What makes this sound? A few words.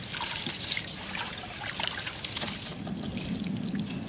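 pouring water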